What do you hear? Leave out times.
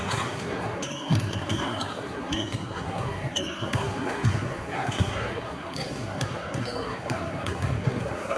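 Several basketballs bouncing irregularly on a hardwood gym floor during warm-up dribbling and shooting, echoing in a large gymnasium, with short high squeaks and chatter of people in the gym.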